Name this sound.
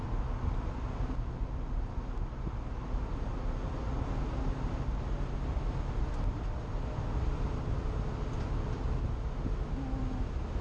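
car engine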